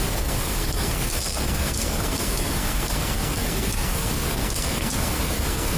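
Light, irregular clicks of a BlackBerry Bold 9900's and Bold 9000's keys and navigation buttons pressed by thumbs, about a dozen in the first five seconds, over a steady background hiss.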